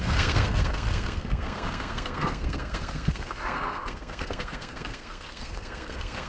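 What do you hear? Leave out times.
Mountain bike descending a wet, muddy, rocky trail at speed: wind rushing over the microphone, tyres rolling over mud and rock, and the bike clattering, with sharp knocks here and there as it hits rocks.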